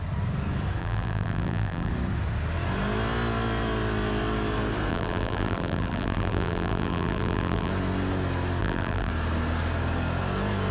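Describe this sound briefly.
Can-Am off-road vehicle's engine running under hard throttle in a mudhole.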